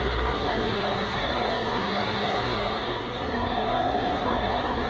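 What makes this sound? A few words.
diesel locomotive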